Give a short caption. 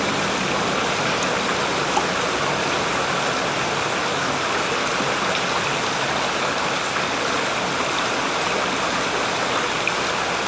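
Creek water running steadily over a shallow riffle.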